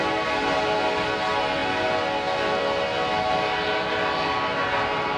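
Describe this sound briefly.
Freight train passing, with the diesel locomotives' air horn held in one long steady chord of several notes over the rumble of the rolling cars.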